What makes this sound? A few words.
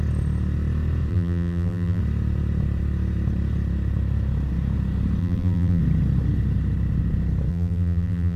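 motorcycle engine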